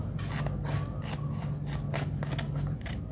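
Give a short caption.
Steel scissors snipping through a paper seed packet: a string of sharp, irregular snips.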